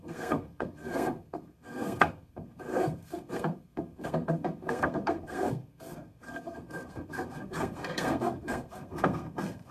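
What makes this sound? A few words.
spokeshave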